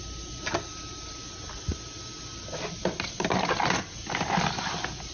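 Hard plastic storage cases for artificial nail tips being handled: a single sharp click about half a second in, as a case lid shuts, then a busy run of plastic clicks and rattles over the second half.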